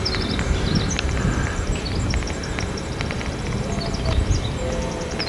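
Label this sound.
birds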